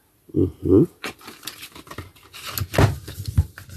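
Cosmetics packaging being handled: rustling and crinkling with scattered clicks and one sharp snap about three seconds in. Two short low sounds come near the start, about half a second apart.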